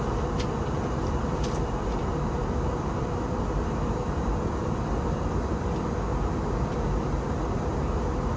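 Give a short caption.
Steady cabin noise inside an Airbus A321 airliner during descent: its jet engines and the rushing airflow, with a steady hum running through it.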